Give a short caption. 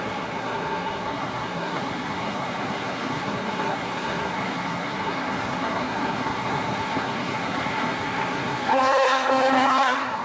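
Fire engine's engine running as the truck approaches, growing steadily louder as it pulls up close.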